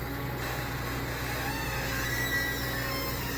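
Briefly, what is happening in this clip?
Tracked JCB excavator working: its diesel engine runs steadily under load while the hydraulics whine and metal parts squeal as the boom and bucket move.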